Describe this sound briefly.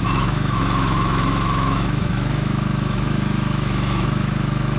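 Small engine running steadily under the hydraulic log loader crane as it lifts and swings a log, with a high whine that cuts out and returns again and again as the crane's functions are worked.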